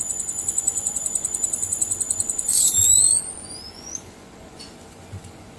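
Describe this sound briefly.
500 W 12 V-to-220 V inverter board giving a high-pitched, rapidly pulsing whine, which the repairer takes for a short circuit making the circuit start, shut off and restart.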